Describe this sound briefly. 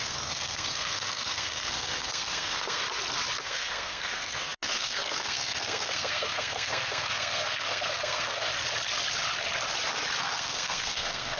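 A garden hose spraying water onto raw beef in a woven basket, a loud steady rush.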